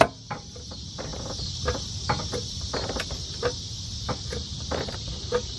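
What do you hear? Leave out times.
Jack being worked to raise a boat off its trailer bunks.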